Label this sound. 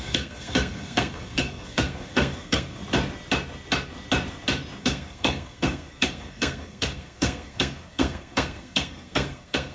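power hammer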